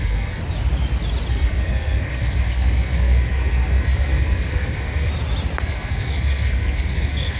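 A single sharp click of a putter striking a golf ball, about six seconds in, over a steady low outdoor rumble with birds chirping.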